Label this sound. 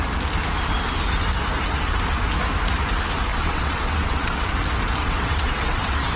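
ambient noise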